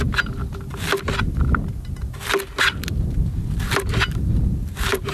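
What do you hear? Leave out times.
A large knife chopping yellow squash on a plastic cutting board.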